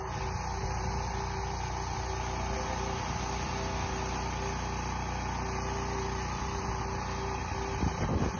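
Pressure washer's engine running steadily under load while a turbo tip on an extension wand sprays water against aluminum siding. Wind buffets the microphone near the end.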